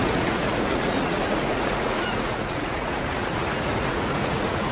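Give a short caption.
Ocean surf.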